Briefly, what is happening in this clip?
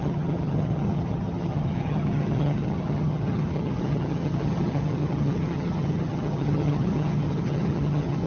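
Steady low rumble of a Boeing 777-300ER's cabin in cruise: engine and airflow noise heard from a passenger seat.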